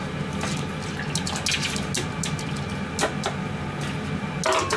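Wet, soupy chicken-and-vegetable food being tipped from a plastic tub into a ceramic dog bowl: scattered small clicks and wet plops, then one sharp knock near the end, over a steady low hum.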